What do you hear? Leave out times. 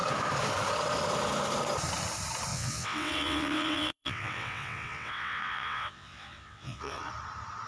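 Mahindra Blazo 31 heavy truck's diesel engine idling while the truck stands, heard across several short clips with abrupt cuts between them.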